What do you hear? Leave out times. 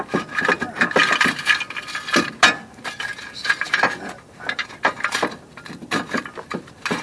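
Steel ratchet jack stand being adjusted and set in place.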